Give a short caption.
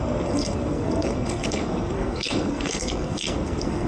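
Close-up eating sounds of someone biting kernels off a corn on the cob and chewing them.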